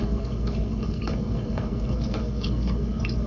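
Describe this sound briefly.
A person chewing a mouthful of cucumber and tomato salad, with many small wet mouth clicks scattered through, over a steady low hum.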